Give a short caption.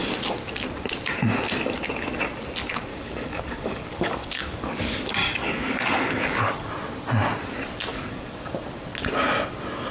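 Close-miked eating of spicy instant noodles.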